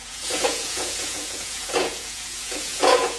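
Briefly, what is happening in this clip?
Sliced onions and capsicum sizzling in a metal kadhai as a metal spatula stirs them.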